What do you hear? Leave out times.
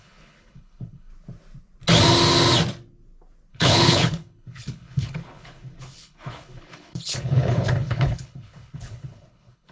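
Cordless drill driving a RIDGID K9-204 FlexShaft drain-cleaning machine in short start-stop bursts as its cable is worked through a blocked drain, with scattered knocks and rattles.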